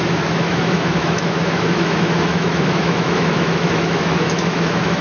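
Bacon lardons frying over high heat in a large aluminium pot, rendering their fat: a steady sizzle with scattered small crackles and pops, over a steady low hum.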